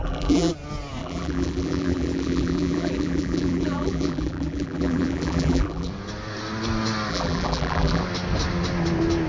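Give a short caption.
Dirt bike engine heard from on board, revving up and down over and over as it is ridden.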